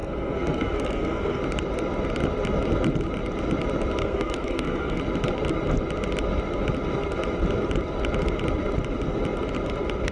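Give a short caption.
Steady rushing noise of a fat-tyre bicycle riding across snow on lake ice.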